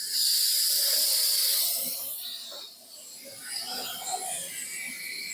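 Suction of a portable dental unit running, drawing air with a loud hiss that eases after about two seconds into a quieter, uneven sucking noise.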